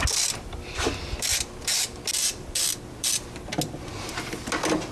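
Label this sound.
ratchet wrench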